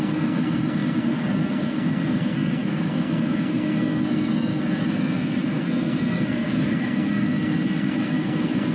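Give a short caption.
Boeing 747-400's GE CF6 turbofans heard from inside the cabin, spooling up to takeoff thrust.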